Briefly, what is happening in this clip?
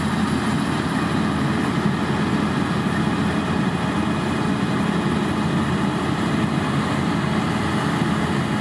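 CLAAS Lexion combine harvester running steadily under harvesting load while its header cuts standing grain: an even, unbroken engine and machinery drone.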